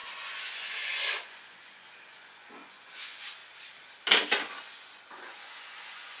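A hiss swells for about a second and a half and cuts off. Then come a few light clinks of a glass saucepan lid as it is lifted off the simmering pot.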